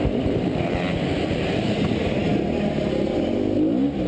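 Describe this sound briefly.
Dirt bike engine running hard, heard close up from the bike as it races around an indoor arenacross track.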